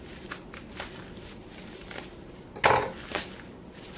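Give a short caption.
Plastic courier mailer and bubble wrap crinkling and rustling as they are handled and pulled open.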